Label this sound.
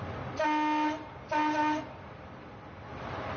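train horn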